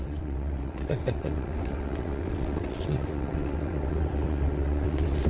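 Car driving along a road: a steady low rumble of engine and tyre noise heard from inside the cabin.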